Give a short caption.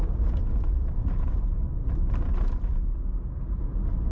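A car travelling along the road: a steady low rumble of engine and tyre noise.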